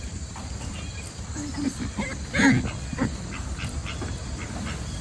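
Farm animals calling: a few soft, short low grunts, then one louder short call about halfway through and another brief grunt just after.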